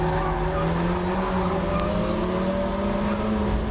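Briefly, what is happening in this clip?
Mazda MX-5 race car's four-cylinder engine heard from the open cockpit, running hard under load at a fairly steady pitch, with brief dips and a wavering pitch as the throttle is lifted and fed back in through corners.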